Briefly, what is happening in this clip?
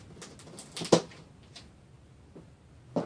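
Cardboard shipping box being handled and its flaps pulled open.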